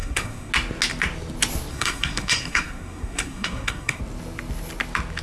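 Irregular small clicks and light scraping, a few a second, from working at the rust-spotted metal HDMI port of a GTX 970 graphics card to clean it.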